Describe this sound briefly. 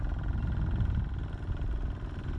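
Single-cylinder diesel engines of two-wheel walking tractors running under load as they pull loaded trailers through mud and water.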